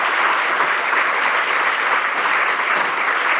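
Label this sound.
applause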